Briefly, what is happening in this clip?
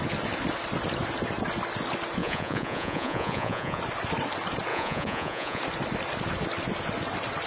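Water rushing and splashing against the hull of a small boat under way, a steady rush broken by irregular small splashes, with wind buffeting the microphone.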